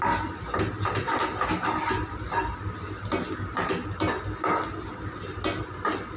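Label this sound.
frying pan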